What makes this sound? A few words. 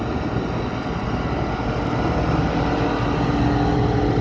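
road roller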